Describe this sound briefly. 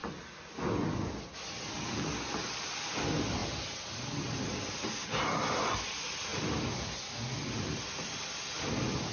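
Carpet extractor wand sucking water out of carpet.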